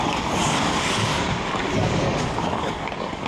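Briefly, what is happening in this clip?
Ice hockey play: skates scraping and carving on the ice, with several sharp knocks from sticks and puck, in a large echoing rink.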